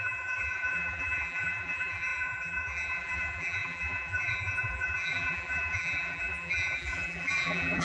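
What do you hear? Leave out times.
Railroad grade-crossing bell ringing in a fast, even rhythm.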